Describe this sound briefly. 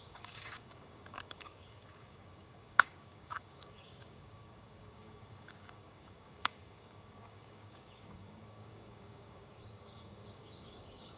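A steady, high-pitched insect chorus drones on, with a few sharp clicks or taps scattered through it.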